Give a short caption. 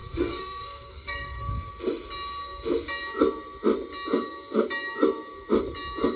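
A sound-equipped G scale Bachmann steam locomotive blows two long blasts on its chime whistle.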